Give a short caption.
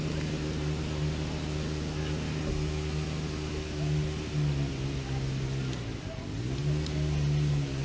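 An engine idling with a steady hum.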